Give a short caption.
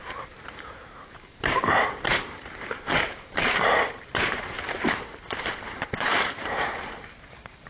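Fresh green sapling branches being cut and snapped with a hand blade: a string of sharp irregular cracks and snaps, with leaves rustling between them.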